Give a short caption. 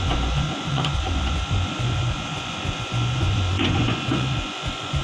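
An adjustable spanner loosens the metal lock-nut cap on a split air conditioner's service valve, giving scattered metallic clicks and taps. Under it runs a steady machine hum with a thin high whine.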